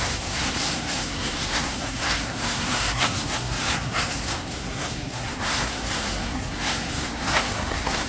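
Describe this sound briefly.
Bare feet treading cut rice stalks on a plastic tarp to thresh out the grain: a run of irregular rustling and crunching of dry straw and crinkling tarp.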